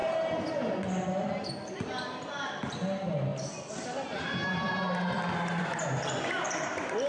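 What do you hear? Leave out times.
Basketball dribbled and bouncing on a painted concrete court, with voices talking and calling out almost throughout.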